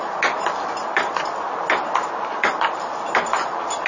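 Table tennis rally: the ping-pong ball clicking off the table and the paddles in quick pairs, a pair about every three-quarters of a second in a steady back-and-forth rhythm, over a steady background hiss.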